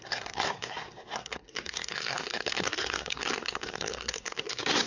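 The foil inner bag of a Pop Mart blind box crinkling as it is pulled out, handled and torn open: a dense, continuous crackle of thin foil packaging.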